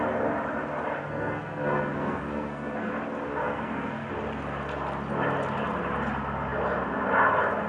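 A Boeing B-29 Superfortress's four Wright R-3350 radial piston engines drone steadily as the bomber flies past after takeoff.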